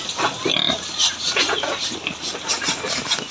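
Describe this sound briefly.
Yorkshire sow and her suckling piglets grunting and squealing, with three louder short cries.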